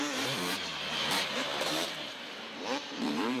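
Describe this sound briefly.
Honda CR500R's single-cylinder two-stroke engine revving under hard throttle. Its pitch climbs and drops over and over, with a few short dips where the throttle is eased.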